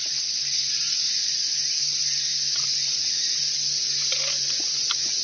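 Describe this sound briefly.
Steady high-pitched insect chorus, with a few light clicks and knocks now and then.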